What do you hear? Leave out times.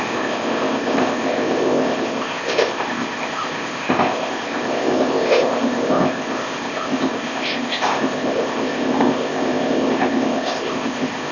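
Taiwan Railways passenger coach rolling along the line, heard from inside at the rear of the train: a steady rumble of wheels on rail.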